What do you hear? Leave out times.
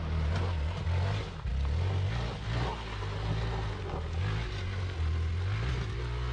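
Off-road vehicle engine revving up and down while driving a rough track.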